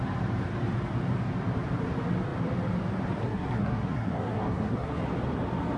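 MTR M-Train electric train pulling out of an underground station: a steady rumble of wheels on track, with a motor whine that rises slowly in pitch as it picks up speed.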